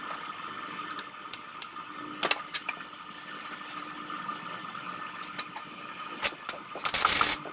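A few light clicks over a faint steady hum, then a short burst of stick-welding hiss and crackle about seven seconds in, with a second burst starting right at the end: tack welds on a steel bracket.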